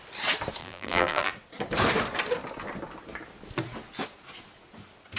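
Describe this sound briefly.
Handling noise from a camera being carried and moved around.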